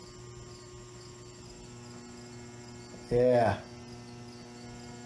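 Lesslie Locke spinner ceiling fan motor buzzing with a faint, steady electrical hum as it struggles to turn on a solid-state variable speed control; a slightly higher hum tone strengthens about one and a half seconds in. The owner puts the struggling down to a stiff lower bearing that needs work, possibly replacement.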